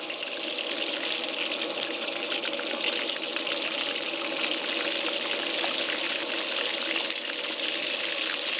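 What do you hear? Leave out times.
Whole flying fish deep-frying in a wok of hot oil: steady sizzling and crackling of bubbling oil.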